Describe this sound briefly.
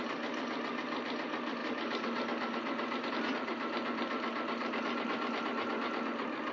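Janome Horizon Memory Craft 9400QCP computerized sewing machine running steadily at its medium speed setting, sewing a straight stitch through heavy denim.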